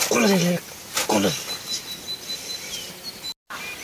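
Livestock bleating twice, two short calls that fall in pitch, the second coming about a second after the first.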